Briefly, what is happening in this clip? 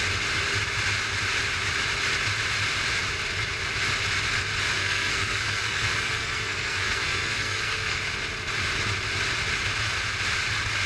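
Motorcycle cruising at steady motorway speed: a steady engine drone under a loud, even rush of wind noise.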